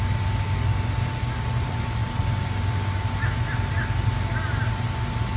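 Steady low hum with a constant thin tone running through it, and a few faint short bird chirps around the middle.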